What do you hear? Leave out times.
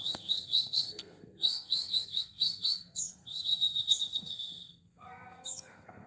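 Young ciblek sawah (plain prinia) calling.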